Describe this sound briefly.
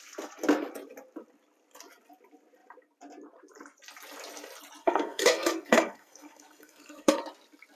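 Water splashing into a stainless steel sink as blanched cauliflower is drained and cooled in a metal colander.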